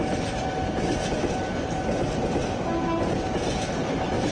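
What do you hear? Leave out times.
Commuter electric train passing close by at a level crossing, its wheels clattering over the rail joints.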